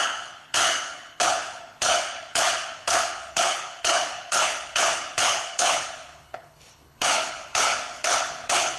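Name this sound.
hammer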